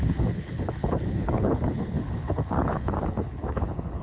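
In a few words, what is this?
wind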